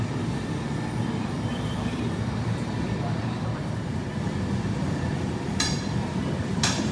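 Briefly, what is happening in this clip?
Steady low roar of a glass workshop's gas-fired furnaces, with a steel blowpipe rolling along the metal arms of a glassblower's bench.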